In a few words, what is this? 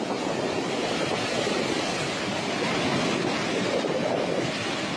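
floodwater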